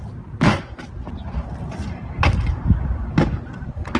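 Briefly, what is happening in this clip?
Stunt scooter clacking on concrete: a few sharp clacks of the deck and wheels striking the pavement.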